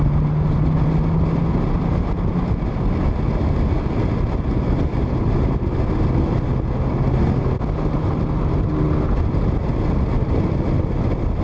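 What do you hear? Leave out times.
Nissan Skyline R32 GT-R's twin-turbo straight-six running on the move, with heavy wind and road noise on a camera mounted outside the car.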